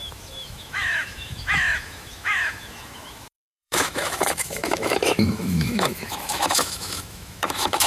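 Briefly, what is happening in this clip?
Breakfast being prepared at camp: short clicks and knocks of utensils and containers being handled, with liquid poured now and then.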